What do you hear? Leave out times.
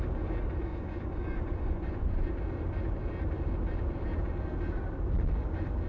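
Steady road noise of a car driving at speed on a highway, heard from inside the car: a loud low rumble with a steady hum running through it.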